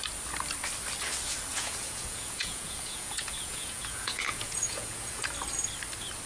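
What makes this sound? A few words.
clicks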